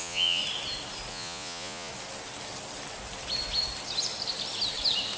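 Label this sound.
bird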